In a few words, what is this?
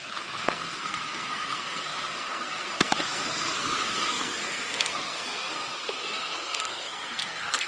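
seawater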